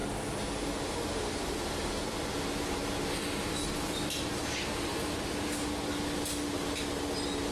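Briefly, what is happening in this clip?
Cabin noise of a 2017 New Flyer XDE40 diesel-electric hybrid bus (Cummins L9 engine, Allison EP40 hybrid drive) under way: steady running and road noise with a constant hum.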